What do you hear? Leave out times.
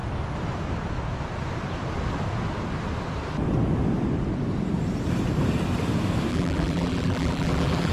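Ocean surf washing up on the beach, with wind blowing over the microphone.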